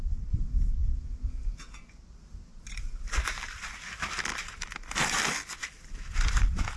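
Packaging crinkling as it is handled, in several bursts from about two and a half seconds in.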